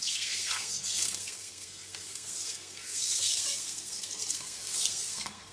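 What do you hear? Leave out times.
Water from a hand-held salon spray nozzle running onto wet hair and into a backwash basin, its hiss surging and easing as the stream is moved and hands work through the hair.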